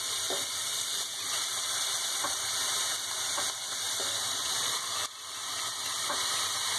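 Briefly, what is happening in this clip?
Marinated chicken sizzling steadily as it fries in hot oil and ghee in a metal pot, while a metal ladle stirs it, scraping and clicking against the pot now and then.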